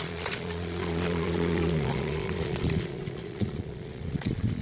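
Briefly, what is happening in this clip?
A small engine running steadily at an even pitch, with a few sharp clicks over it.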